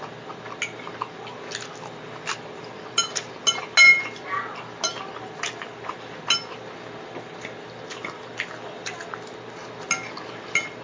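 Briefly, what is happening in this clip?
A metal fork clinking and scraping against a dinner plate while someone chews food, in scattered sharp taps.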